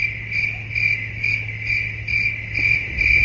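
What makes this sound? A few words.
cricket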